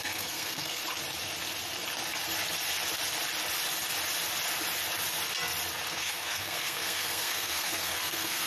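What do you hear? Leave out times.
Food sizzling in hot oil in a kadhai as it is stirred, with an occasional sharp clink of the spoon against the pan.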